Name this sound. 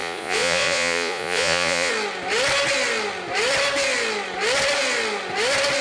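car engine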